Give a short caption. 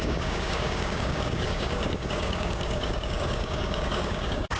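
Farm tractor engines running close by, a steady low rumble.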